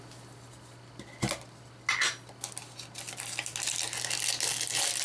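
Small metal-rimmed blind-box canister being twisted and prised open by hand: a couple of sharp clicks about one and a half seconds in, then a busy run of small clinks and scrapes as the lid works loose.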